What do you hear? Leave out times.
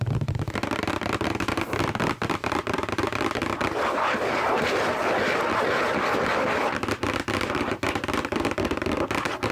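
Long press-on fingernails rapidly tapping and scratching on a cardboard product box held close to the microphone, a dense crackle of clicks and scrapes.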